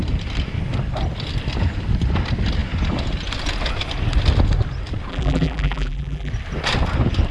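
Downhill mountain bike descending a dry dirt trail at speed: the tyres rumble over the dirt and the bike knocks and rattles over bumps and stones, with wind buffeting the microphone.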